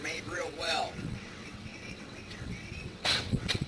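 Plastic soda bottle swung hard against the boat's bow: one sharp crack about two and a half seconds in, then two lighter knocks, as the bottle bursts open. A man's voice is heard early on.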